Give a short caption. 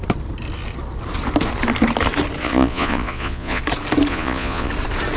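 Mountain bike rolling over a rough dirt trail: steady tyre noise with frequent rattling clicks, and wind rumble on the microphone.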